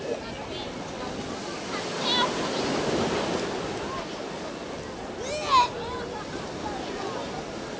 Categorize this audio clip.
Soundscapes > Urban